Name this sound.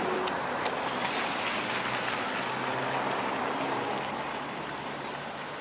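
storm drain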